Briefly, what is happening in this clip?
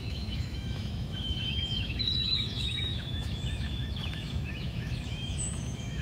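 Small songbirds chirping and singing, with many quick high chirps and a few longer whistled notes, over a steady low background rumble.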